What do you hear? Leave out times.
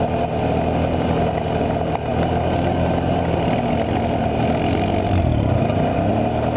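Can-Am Outlander 650 XMR's V-twin engine running steadily as the ATV climbs a rough, rocky trail, its pitch rising and falling with the throttle.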